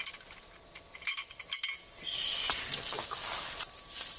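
Metal tongs clack against a grill pan a few times in the first two seconds while mackerel fillets are turned. From about two seconds in, the fish sizzles in the hot pan over a wood fire. Insects chirp steadily throughout.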